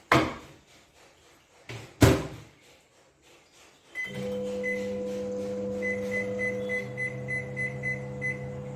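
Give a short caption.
Samsung combi microwave oven: two knocks as the cake tin goes in and the door is shut.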